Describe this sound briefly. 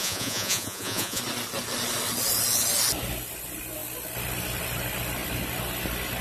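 A CNC cutting machine running, with hissing and a steady hum. The sound changes abruptly several times.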